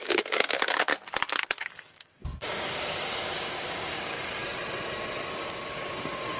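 Car tyre crushing an inflatable plastic globe ball, a dense run of crackling and crunching plastic for about two seconds. Then a car engine running steadily as the tyre creeps over a soft squishy toy.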